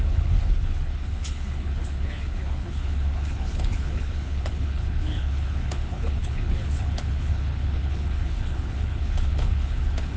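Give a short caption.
Steady deep rumble of a moving vehicle's engine and road noise while driving through city traffic, swelling slightly now and then.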